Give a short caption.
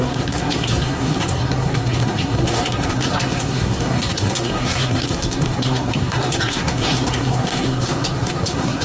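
A person eating, chewing food with soft scattered mouth clicks and smacks, over a faint steady hum.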